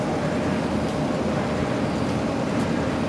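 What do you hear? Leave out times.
Tymi Octans-126X OPP laminating machine running.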